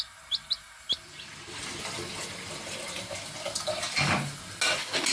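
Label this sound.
chicks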